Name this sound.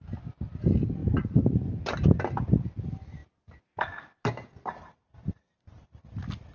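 clinks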